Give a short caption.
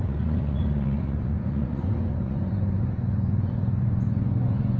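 A steady low engine hum.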